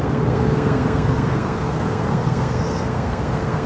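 Steady low mechanical hum with a thin constant tone running through it; a faint short high chirp about three seconds in.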